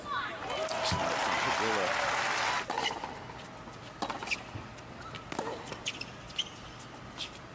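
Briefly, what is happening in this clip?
Tennis rally on a hard court.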